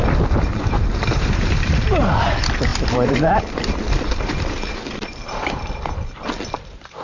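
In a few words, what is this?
wind noise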